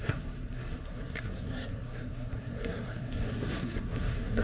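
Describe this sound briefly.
Soft rustling and light handling of a cotton hoodie as it is laid on a heat press and smoothed flat by hand, with a few small clicks, over a steady low electrical hum.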